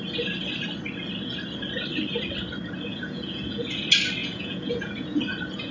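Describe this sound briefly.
Hot oil sizzling in a wok over a gas burner: a steady high hiss, broken by a few sharp clanks of the metal ladle against the wok.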